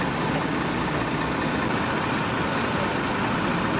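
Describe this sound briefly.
Idling engines of fire and rescue vehicles.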